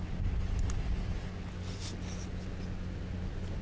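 Low steady electrical hum under a faint hiss, with a few soft clicks and scratches about a half and one and a half seconds in.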